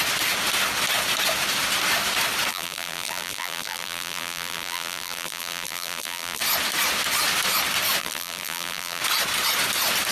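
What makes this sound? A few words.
metal file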